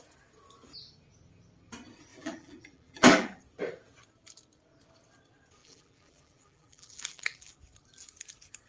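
Food and dishes handled on a table: a few scattered knocks, the loudest a sharp one about three seconds in, and a crisp rustle of lettuce leaves and herbs being arranged by hand about two-thirds of the way through.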